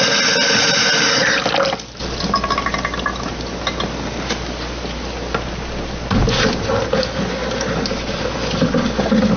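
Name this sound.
faucet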